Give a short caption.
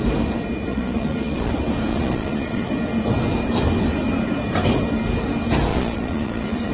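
Autorack cars of a Union Pacific freight train rolling past a grade crossing: a steady loud rumble of steel wheels on rail.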